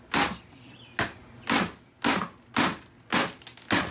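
A claw hammer striking the hard plastic ball housing of a Dyson vacuum cleaner: about eight sharp blows, roughly two a second, with a short pause after the second.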